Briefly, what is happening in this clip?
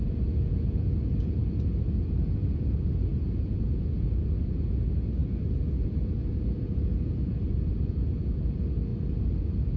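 Airbus A320neo cabin noise on approach: a steady low rumble of engines and airflow over the fuselage.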